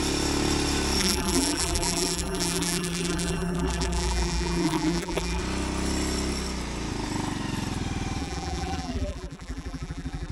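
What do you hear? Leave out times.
Segway Snarler AT6L's 570cc ATV engine running as the machine is driven.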